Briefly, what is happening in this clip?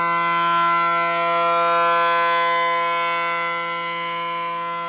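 ACA Allertor 125 rotating warning siren sounding a steady full-alert tone, holding one pitch throughout.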